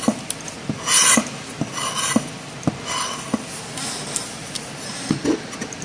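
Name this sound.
scratch-off ticket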